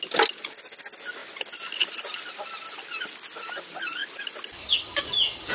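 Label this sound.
marking tools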